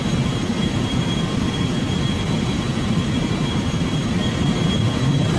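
Steady jet-like rumble and hiss with faint, steady high whining tones above it; a wavering pitched sound begins near the end.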